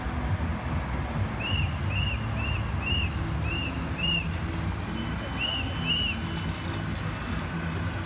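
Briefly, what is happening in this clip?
Road traffic running through a city intersection: a steady low rumble of car and bus engines.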